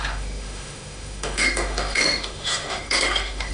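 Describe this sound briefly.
Breakfast-table clatter.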